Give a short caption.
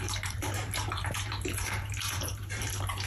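Rhodesian Ridgeback eating from a glass bowl with noisy smacking: a steady run of wet chewing and irregular small clicks.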